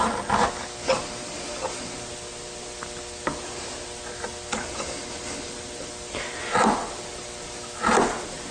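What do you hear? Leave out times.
Chisel paring wood to trim a hand-cut through dovetail joint for fit.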